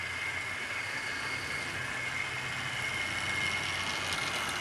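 Tri-ang/Hornby OO gauge model of an L1 4-4-0 locomotive running on the track, its electric motor giving a steady high whine over the rumble of the wheels on the rails, growing louder as the train draws near. A few sharp clicks come near the end as it passes close.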